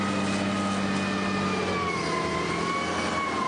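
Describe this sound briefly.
Valtra road-rail tractor with a mulcher, its engine running steadily under load.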